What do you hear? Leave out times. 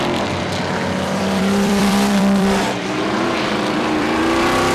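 Several dirt-track race car engines revving and easing off as the cars race around the oval, their pitch rising and falling over and over.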